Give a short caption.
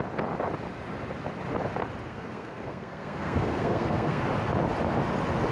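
Wind rushing over the microphone on top of the steady road and engine noise of a vehicle moving at speed.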